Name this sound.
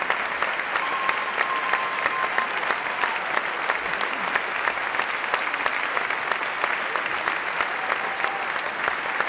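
audience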